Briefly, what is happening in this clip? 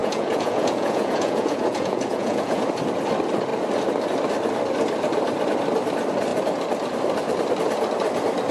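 Steady rolling rumble and rail clatter of a narrow-gauge steam train on the move.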